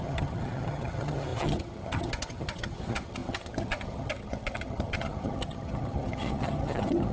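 A cat's tail whacking against a wall in a quick, uneven run of light knocks, several a second, with a louder knock just before two seconds in and another about seven seconds in.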